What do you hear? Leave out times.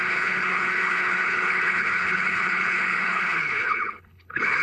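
Stihl MSA 200 C battery chainsaw running at full speed, with a steady electric whine, as it carves a small log.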